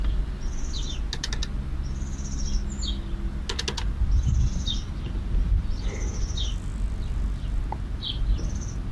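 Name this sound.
bird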